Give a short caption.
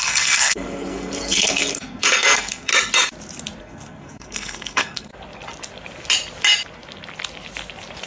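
Glazed clay casserole pot, its ceramic lid and bowls clinking and knocking as they are handled, with liquid poured and splashing into the pot.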